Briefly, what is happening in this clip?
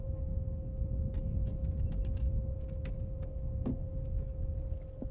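Bass boat's electric trolling motor giving a steady whine under a low rumble of wind on the microphone.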